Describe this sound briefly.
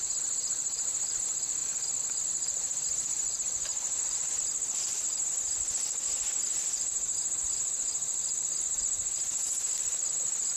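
Steady chorus of singing insects in a grassy field: a continuous high-pitched trill with a fast, even pulse. A few faint brief rustles come through here and there.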